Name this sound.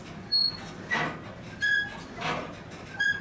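exercise machine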